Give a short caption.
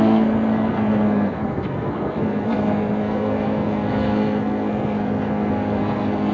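Motorcycle engine running steadily while riding.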